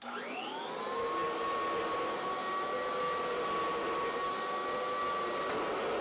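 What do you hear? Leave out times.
Upright vacuum cleaner switched on after a few clicks.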